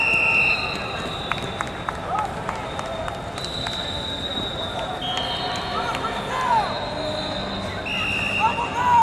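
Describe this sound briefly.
Referee whistles at a multi-mat wrestling tournament.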